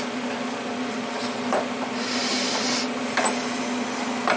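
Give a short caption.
Steady electrical hum, with scattered light clicks and rubbing from hands handling a computer circuit board. A few louder handling noises come through.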